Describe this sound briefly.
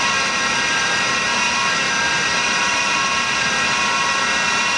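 Belt drive unit in a drilled aluminium casing spinning at a steady speed under static test.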